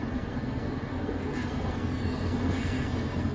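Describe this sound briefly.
Double-decker bus engine running in a steady low drone as the bus pulls away from its stand.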